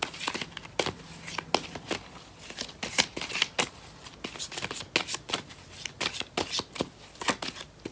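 A tarot deck being shuffled overhand by hand: quick, irregular slaps and rustles of the cards, several a second.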